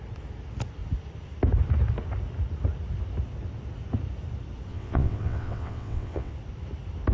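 Distant fireworks going off: three booms, about one and a half seconds in, past the middle and near the end, each followed by a short trail of smaller cracks and echoes.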